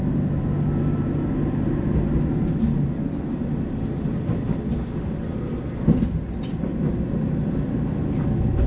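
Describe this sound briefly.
Diesel railcar of the Nishikigawa Railway Seiryū Line running along the track, heard from inside the car: a steady engine drone with a few sharp knocks from the wheels on the rails.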